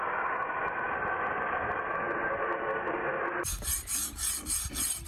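Steel blades being sharpened by hand: a steady metallic scraping, then, after a break about three and a half seconds in, a file stroked along a blade in a regular rhythm of about four strokes a second.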